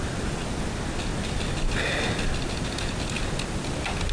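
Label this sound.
paintball gun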